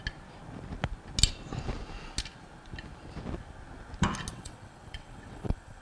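Scattered clicks and knocks of a wrench tightening the cover-plate bolts on a cast-iron Bell & Gossett Series 1510 pump bearing frame, with the sharpest clicks about one and a half seconds in and just after four seconds in.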